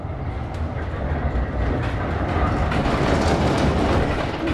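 Tram running along street track, heard from inside the car: a steady rumble of wheels on rail with a few sharp clicks over the rail. It grows louder over the first three seconds, then holds.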